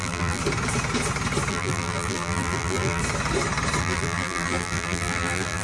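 Farmtrac 60 tractor's diesel engine running steadily at low revs, heard from the driver's seat.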